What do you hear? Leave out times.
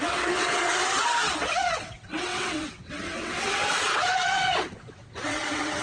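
Brushless electric motor and water-jet pump of an RC jet boat whining.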